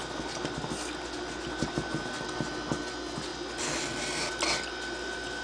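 Felt-tip marker drawn across paper in slow strokes, a dry rubbing scratch that is brightest about three and a half seconds in, over a steady hiss with a thin high hum.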